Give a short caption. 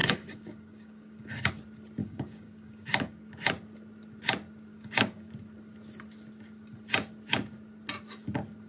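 Chef's knife chopping and slicing Korean radish on a wooden cutting board.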